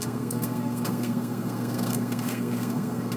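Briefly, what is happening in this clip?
Scattered small clicks and light metal taps from a screwdriver turning screws in a projector's sheet-metal power-supply bracket.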